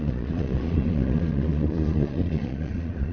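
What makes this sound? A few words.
freight train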